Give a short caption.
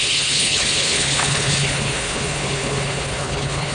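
Air brakes on a slowly rolling passenger train hissing as it comes in to stop.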